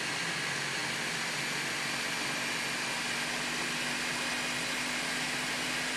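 Countertop blender motor running steadily at speed, blending chunks of fruit with orange juice into a smoothie: a loud, even motor noise with a steady hum under the churning of the contents.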